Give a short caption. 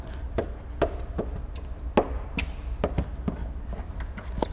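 Squeegee working wet slip solution out from under paint protection film on a car hood: a run of short scrapes and squeaks.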